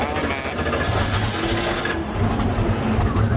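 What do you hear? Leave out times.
A drag-race car's engine being started.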